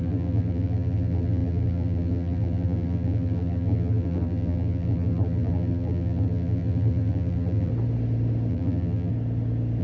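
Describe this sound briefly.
Boat engine running at a constant speed, a loud, unchanging low drone with no change in pitch.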